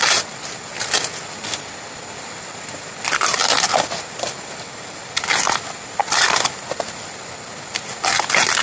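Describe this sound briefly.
The tough outer sheath of a freshly cut bamboo shoot being torn and stripped off by hand. It comes in irregular crackly rips, often two or three close together, with pauses between.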